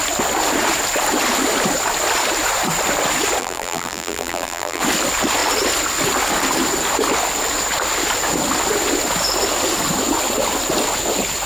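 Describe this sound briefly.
Fast-flowing river water rushing steadily, the river swollen by a flash flood after heavy rain.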